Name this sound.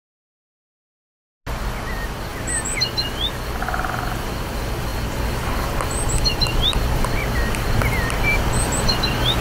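birds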